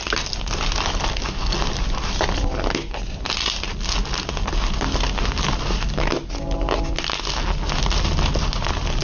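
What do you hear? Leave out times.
Hands crushing and crumbling blocks of gym chalk into powder, a dense crackly crunching full of small sharp snaps.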